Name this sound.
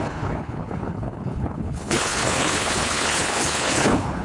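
rotary cannon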